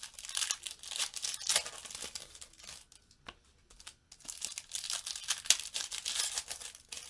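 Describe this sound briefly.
Foil wrappers of trading-card packs crinkling and tearing as they are pulled open by hand.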